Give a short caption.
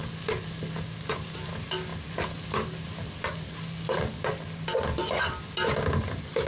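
A metal spoon stirring tomatoes and onions as they sauté in a metal pot: repeated, irregular clinks and scrapes of the spoon on the pot over a faint, steady sizzle.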